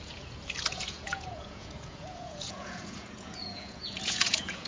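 Liquid splashing and dripping as a hand swishes rice in a bowl of water, then a handful of washed rice splashing into a pot of milk, the loudest splash about four seconds in.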